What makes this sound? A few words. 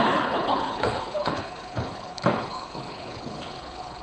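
bells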